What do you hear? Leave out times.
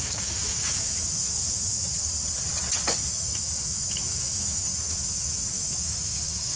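Steady high-pitched insect chorus.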